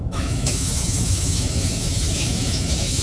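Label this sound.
faucet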